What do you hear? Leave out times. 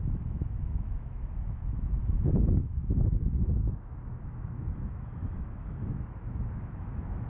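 Outdoor town ambience.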